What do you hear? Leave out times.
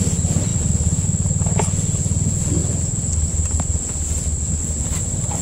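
Steady high-pitched drone of an insect chorus over a low rumble, with a few faint short knocks and rustles scattered through.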